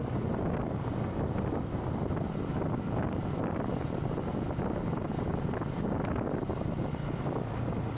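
Loud, steady wind rush on the microphone of a moving Yamaha R15 V3 motorcycle, with the bike's single-cylinder engine running underneath.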